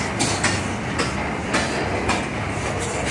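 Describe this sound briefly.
Antique steam traction engine running unloaded.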